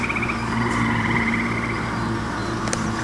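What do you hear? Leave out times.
A chorus of frogs calling from the marsh.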